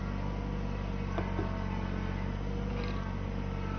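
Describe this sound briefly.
Kubota BX25D sub-compact tractor's three-cylinder diesel engine running steadily under load while pushing a plow blade through snow.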